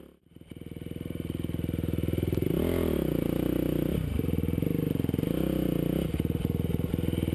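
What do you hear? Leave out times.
Enduro motorcycle engine revving hard, its pitch rising and falling as the throttle is worked, heard close from an onboard camera.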